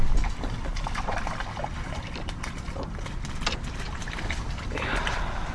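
Water trickling, heard as irregular small clicks and rustles over a low rumble, with a brief louder rush of noise about four and a half seconds in.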